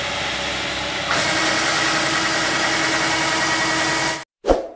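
Kubota DC-70G combine harvester's diesel engine running while its unloading auger discharges grain into a sack. About a second in the sound steps up louder, with a new steady hum. Near the end it cuts off abruptly, followed by one short loud burst.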